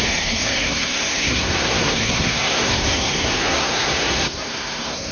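Handheld angle grinder with a thin cutting disc cutting through iron sheet: a steady harsh grinding hiss. The level drops a little about four seconds in.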